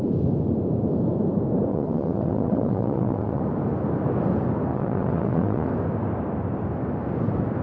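Steady low underwater rumble: the ambient noise of the sea heard on a submerged camera.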